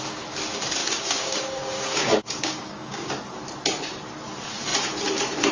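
Plastic cling wrap crackling and crinkling as hands stretch it and press it down onto a porcelain toilet bowl's rim, in many small irregular crackles.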